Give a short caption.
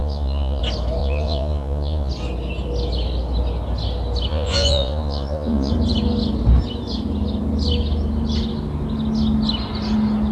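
Many small birds chirping and twittering all through, a morning bird chorus, over a faint low rumble.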